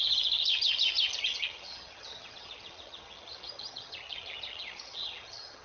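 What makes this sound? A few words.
bird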